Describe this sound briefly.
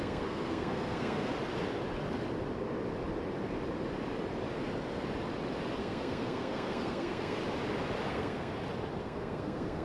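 Ocean surf breaking and washing through the shallows, with wind on the microphone.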